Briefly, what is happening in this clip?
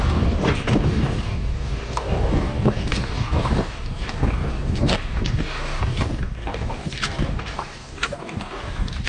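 Kayak paddle strokes dipping and splashing in calm river water, with wind rumbling on the microphone.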